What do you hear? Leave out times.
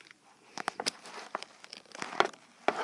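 Plastic wrestling action figures handled close to the microphone.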